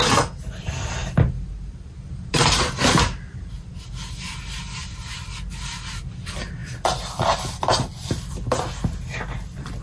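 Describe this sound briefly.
A bread-machine pan with a wire handle being handled on a granite countertop: rubbing and rustling.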